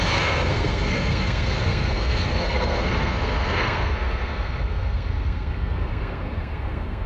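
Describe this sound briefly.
Boeing C-17 Globemaster III's four Pratt & Whitney F117 turbofans at take-off power.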